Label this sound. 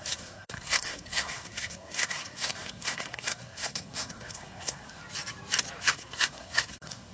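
fish scaling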